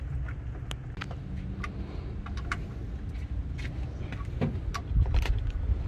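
Scattered small clicks and rattles of hands working plastic ignition coils and their wiring connectors back into place on a car engine, a few sharper clicks in the second half, over a low steady hum.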